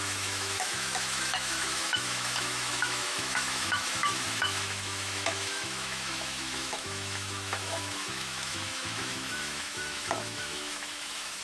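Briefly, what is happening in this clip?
Diced chicken and vegetables sizzling in a frying pan, stirred and pushed around with a wooden spatula, with frequent sharp taps and scrapes of the spatula against the pan.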